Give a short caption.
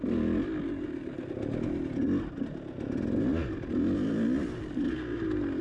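KTM 200 two-stroke dirt bike engine, heard from the rider's seat, revving up and down continually as the throttle is worked along the trail, with some clatter and scraping from the bike.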